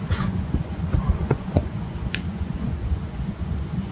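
A sharp click right at the start, then a few faint, scattered light clicks and taps over a low, steady background hum: handling noise from the camera being moved in close and a drill bit being held against a grinder belt that is not running.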